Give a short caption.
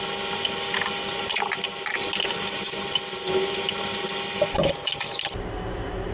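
Hard painted 3D-printed plastic armour pieces being handled, with scattered clicks, taps and rubbing as they are turned and fitted together.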